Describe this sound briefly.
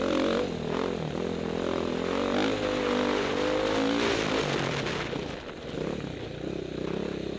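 Dirt bike engine revving up and down as the rider works the throttle on a rough trail, its note rising and falling.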